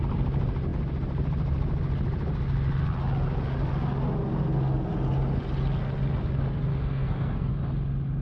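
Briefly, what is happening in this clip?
Robinson R44 helicopter's two-blade main rotor and piston engine at takeoff power as it lifts off and climbs away: a loud, steady low drone with rotor noise over it.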